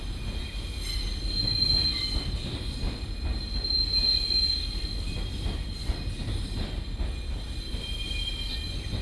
Near the railroad tracks, The train passes by, Bird calls
Changhua City, Changhua County, Taiwan